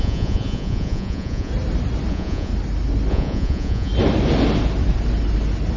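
Steady low outdoor rumble, with a louder rush of noise about four seconds in that lasts under a second.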